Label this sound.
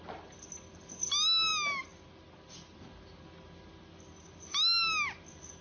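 kitten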